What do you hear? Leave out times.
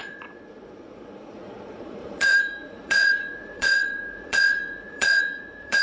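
Hand hammer blows on red-hot steel lying over the horn of a French anvil.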